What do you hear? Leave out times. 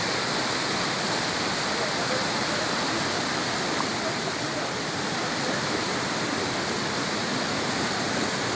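Waterfall: whitewater cascading over rock slabs, a loud, steady, even rush of water.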